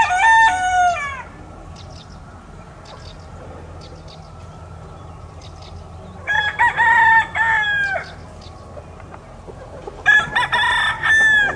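A rooster crowing three times, each crow lasting about a second and a half and dropping in pitch at the end.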